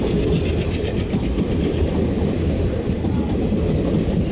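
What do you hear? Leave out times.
Express train coaches rolling past, their wheels clattering over the rail joints.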